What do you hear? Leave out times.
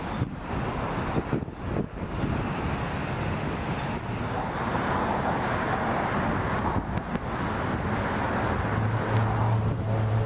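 Steady road traffic noise from cars driving across the bridge.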